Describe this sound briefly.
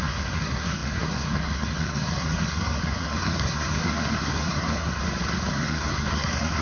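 Boeing B-17 Flying Fortress's Wright R-1820 Cyclone radial engines at start-up and idle.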